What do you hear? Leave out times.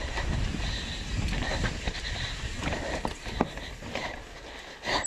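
Downhill mountain bike ridden fast down a rough dirt trail, heard from a camera on the rider: a constant rumble of wind and tyres on dirt, with rapid knocks and rattles of the bike over roots and bumps.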